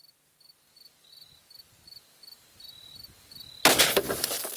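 A single 10mm pistol shot from a Glock 40, sudden and loud, about four seconds in, followed by about a second of water spraying and splashing from the burst jugs. Before it, insects chirp faintly in a steady repeating rhythm.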